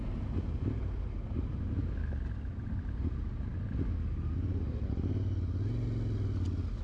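Trail motorcycle engine running steadily, a low drone that holds through.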